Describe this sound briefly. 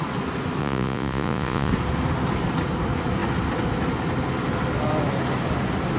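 Zoomlion FH100E tracked rice combine harvester running at close range.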